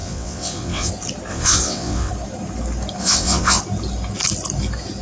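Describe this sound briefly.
Close-miked chewing of sauce-covered chicken wings: mouth smacks and sharp clicks coming at irregular intervals.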